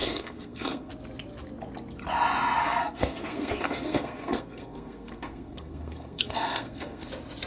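A person eating loach soup close to the microphone: wet chewing, with a longer slurping noise about two seconds in and another near the end, and light clicks of a spoon and chopsticks.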